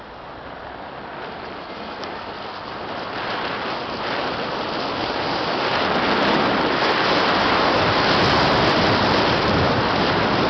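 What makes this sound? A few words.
wind noise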